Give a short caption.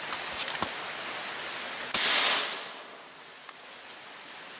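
Scattered crackles and snaps of dry leaves and twigs over a steady background hiss.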